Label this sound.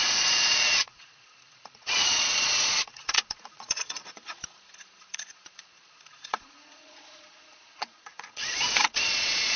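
power drill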